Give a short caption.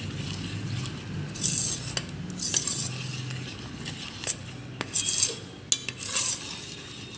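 Steel spoon stirring thin besan batter in a stainless steel pot: continuous wet swishing with irregular clinks and scrapes of the spoon against the pot's sides.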